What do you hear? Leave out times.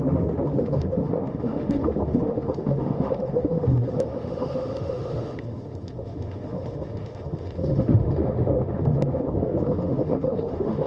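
Scuba diver breathing through a regulator underwater. Each breath is a short hiss on the inhale.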